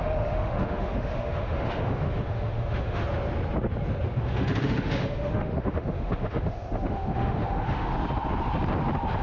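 Matterhorn Bobsleds coaster car running on its tubular steel track: a steady heavy rumble of the wheels, with rapid clicks over the rail joints and a humming tone that climbs in pitch about seven seconds in, then eases back down.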